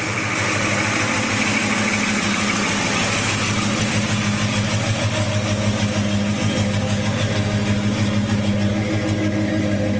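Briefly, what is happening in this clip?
Classic muscle car engine idling steadily close by, its pitch holding constant.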